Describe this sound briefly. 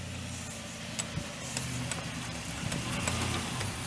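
Ford F350 Super Duty's 6.2L V8 gas engine idling steadily, its pitch shifting slightly a couple of times, with a few light clicks over it.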